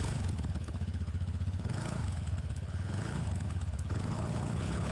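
Motorcycle engine running loud and steady with a rapid exhaust beat.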